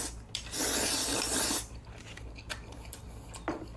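A person slurping spicy cold buckwheat bibim noodles from a bowl: a short slurp at the start, then a long loud slurp about a second in. Chewing of the noodles and sea snails follows, with small wet clicks.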